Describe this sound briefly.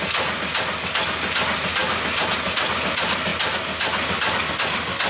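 Old black-oil engine running steadily while driving a stone flour mill.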